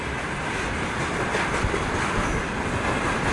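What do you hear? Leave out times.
Freight train of railway tank cars rolling past close by: a steady rumble of wheels on rails with repeated clattering over the rail joints.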